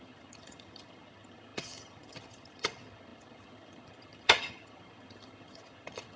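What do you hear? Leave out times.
Chopsticks clicking and tapping against a pork bone and the dish while meat is picked off the bone: a handful of sharp, separate clicks with fainter small taps between.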